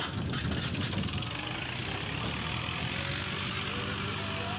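Farm tractor's diesel engine running steadily at work, with a few knocks in the first half second.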